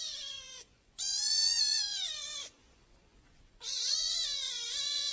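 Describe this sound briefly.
A kitten meowing.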